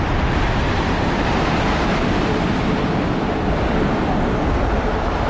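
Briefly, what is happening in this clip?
Ocean surf washing on the beach, a steady rushing noise with wind on the microphone.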